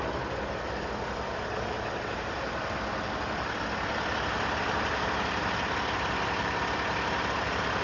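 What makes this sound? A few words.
truck engine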